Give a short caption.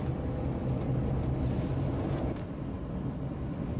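Camper van's engine and tyre noise heard from inside the cab while driving slowly on a narrow lane.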